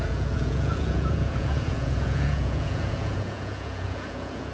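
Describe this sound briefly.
Small motorbike engine running at low road speed, heard from on the bike as a steady low hum.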